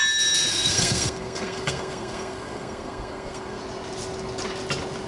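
A hand-forged ball-peen hammer strikes the steel anvil once, and the anvil rings out with several high, clear tones that fade over about a second and a half. A steady low hum carries on after the ring dies away.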